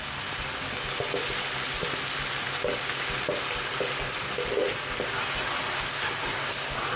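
Butter and ginger-garlic paste sizzling steadily in a nonstick frying pan as blended tomato-onion purée is poured in and then stirred with a wooden spatula. A few short clicks and pops sound through the sizzle.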